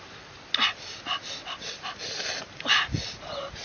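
A boy eating grilled fish with his fingers close to the microphone: a string of short, breathy smacking and sucking mouth sounds, the loudest near the end.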